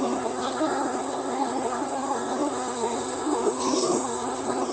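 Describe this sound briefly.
Steady noise of sea surf and wind on an open beach, with a continuous thin high-pitched whine over it.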